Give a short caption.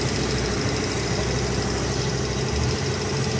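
Stray dogs barking.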